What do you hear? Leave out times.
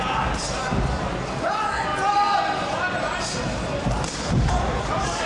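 Boxing-ring sounds: scattered dull thuds of the boxers' footwork on the canvas and gloved punches, under shouting voices from ringside.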